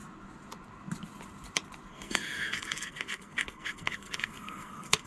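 Screwdriver turning small screws into the cap of a Suzuki 2.5 hp outboard's carburetor. Faint metal scraping and scattered clicks, busier from about one and a half seconds in.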